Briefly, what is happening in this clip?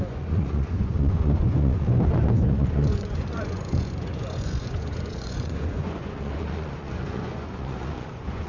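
Sport-fishing boat's engine running steadily at trolling speed, with wind and rushing water from the wake. There are a few indistinct voices, and higher hissing in two stretches.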